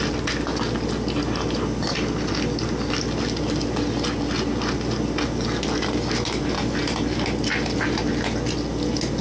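Small dog (pug–chihuahua mix) eating dry kibble off the floor fast: irregular crunches and quick clicks of chewing and snapping up the pieces, over a steady low hum.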